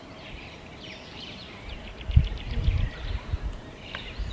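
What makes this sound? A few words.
wind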